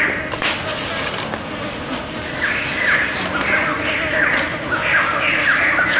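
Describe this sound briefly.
Birds chirping in rapid runs of short falling notes, coming in several bursts, with three sharp cracks standing out above them.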